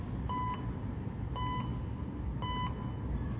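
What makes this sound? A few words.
ATM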